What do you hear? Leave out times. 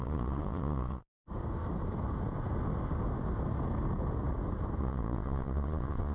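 BMW F 850 GS motorcycle under way: steady wind rush mixed with the engine's running, with no gear changes or revving standing out.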